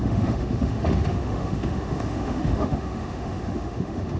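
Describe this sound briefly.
Heavy diesel earthmoving machinery working.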